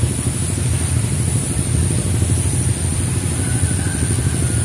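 Wind buffeting the microphone: a continuous low rumble that rises and falls unevenly, with a steady thin high-pitched tone above it.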